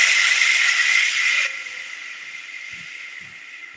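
A long, steady exhalation through pursed lips, heard as a breathy hiss: the release of a held deep breath in a guided breathing exercise. It stops a little under two seconds in.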